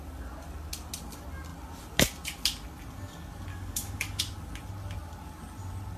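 Scattered faint, sharp clicks, with a louder single tap about two seconds in and another just after, over a low steady hum.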